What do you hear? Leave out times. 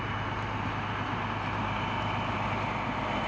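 DB class 218 diesel-hydraulic locomotive running its diesel engine while hauling a Kirow rail crane, growing steadily louder as it draws near and passes.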